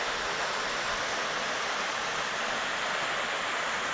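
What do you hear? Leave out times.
Heavy rain and hail pouring down in a steady, dense hiss.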